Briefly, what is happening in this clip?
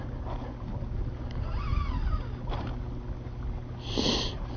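Small boat's outboard motor idling steadily.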